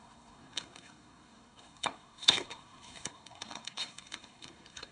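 Polymer banknotes and a binder's clear plastic pocket being handled: a few soft crinkles and small ticks, the loudest about two and a half seconds in.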